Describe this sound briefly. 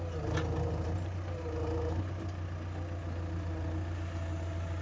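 JCB 3DX backhoe loader's diesel engine running steadily at idle, with a low hum and a mid-pitched tone that wavers briefly a few times.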